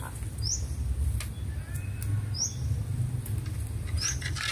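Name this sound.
bird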